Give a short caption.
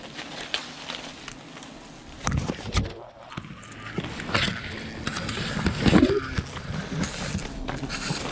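Rustling and handling noise with several sharp knocks.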